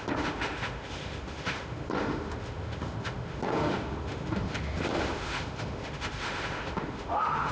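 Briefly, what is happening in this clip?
Tennis ball on a clay court.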